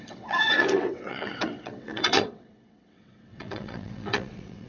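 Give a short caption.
Flatbed strap winch being cranked tight with a winch bar: irregular clicks of the ratchet pawl as the drum turns.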